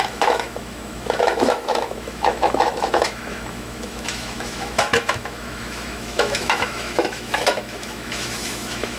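Small plastic toy figures clattering and clicking as they are handled, tipped out of a box and dropped into a wooden tray, in irregular bursts with a few sharp clicks near the middle.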